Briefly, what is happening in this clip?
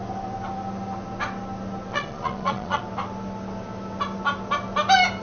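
A chicken clucking in short, separate calls. They come in two bursts.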